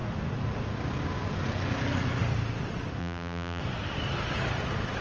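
Steady low engine rumble with traffic-like noise, swelling a little about two seconds in.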